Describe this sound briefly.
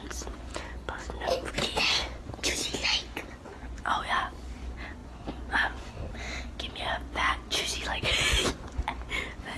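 Children whispering close to a phone's microphone in short, broken phrases.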